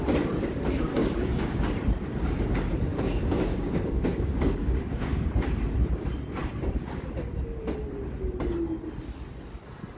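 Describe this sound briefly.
R46 subway train running into a station, its wheels clattering over rail joints with a heavy rumble.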